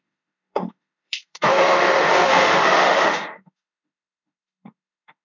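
Handheld stick blender running steadily for about two seconds, about one and a half seconds in, mixing clay into water to break up lumps. A few short handling knocks come just before it, and two faint ticks come after.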